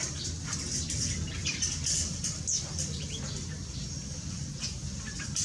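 Several short, high chirps from small birds over a steady low rumble.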